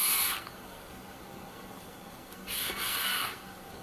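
Air hissing through the airflow slots of a Wotofo Serpent rebuildable tank atomizer as it is vaped, with a faint wavering whistle from the partly closed airflow. The first draw ends about half a second in, and a second, shorter draw comes near three seconds.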